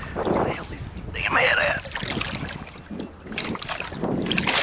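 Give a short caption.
A snagged paddlefish thrashing at the water's surface beside the boat as it is reeled in, in a series of irregular splashes.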